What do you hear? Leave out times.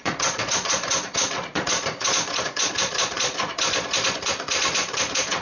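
Sears Citation manual typewriter (a Smith-Corona Galaxie) being typed on at a brisk pace: a rapid, uneven run of sharp keystroke clacks as the typebars strike the platen.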